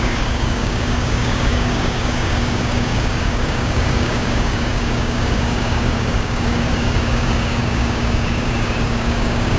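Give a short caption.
Radio-controlled model airplane in flight, heard from a camera on board: the motor and propeller run steadily with a high whine that wavers gently in pitch, under a constant rush of wind noise.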